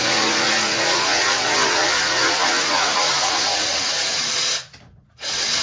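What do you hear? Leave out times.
Cordless Hercules 3/8-inch brushless 20 V impact wrench spinning out a long bolt: a brief blip.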